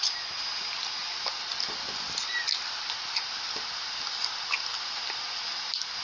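Young kittens moving about on carpet: soft scratching and small clicks, with a brief high squeak about two and a half seconds in. A single sharp click comes about five and a half seconds in.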